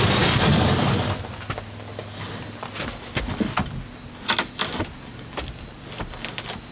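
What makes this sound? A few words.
siding sheet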